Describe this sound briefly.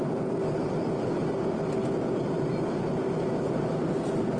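Steady in-flight cabin noise of an Airbus A330-200 with Rolls-Royce Trent 700 engines, heard inside the cabin: a constant rush of airflow and engine drone with a steady hum running through it.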